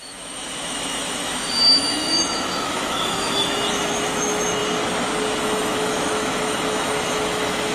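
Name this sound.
passenger train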